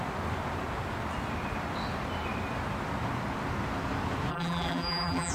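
Steady outdoor background rumble with a few faint, short bird chirps about two seconds in, and a brief, brighter bird call falling in pitch near the end.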